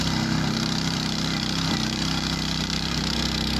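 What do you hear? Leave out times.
Ruris 751KS motor tiller with eight tilling blades running steadily under load as the blades churn through garden soil.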